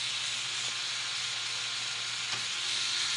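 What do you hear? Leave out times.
Lego Technic 8258 crane truck's motor and plastic gear train whirring steadily as the crane boom raises and unfolds.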